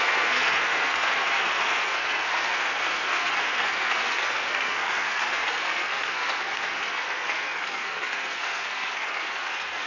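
Applause from a large crowd, an even clapping wash that slowly fades out, dying away faster near the end.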